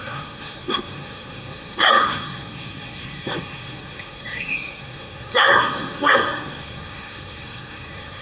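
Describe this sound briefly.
Dogs barking.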